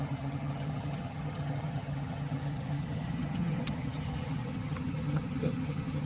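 Steady low mechanical hum, with a few faint clicks and ticks in the second half.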